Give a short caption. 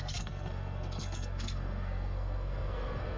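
Crane truck's diesel engine running steadily while its knuckle-boom loader crane lifts a cable reel. A knock as the steel lifting bar drops into the reel's hole.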